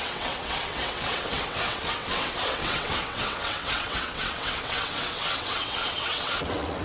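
Flat bristle brush scrubbing oil paint onto canvas in quick, even back-and-forth strokes, about three to four a second.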